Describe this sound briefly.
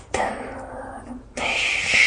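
A person's breathy mouth sounds and exhalations, uneven in length.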